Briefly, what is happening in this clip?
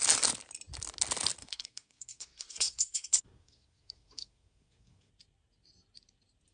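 Thin plastic candy wrappers crinkling and tearing as they are pulled open by hand.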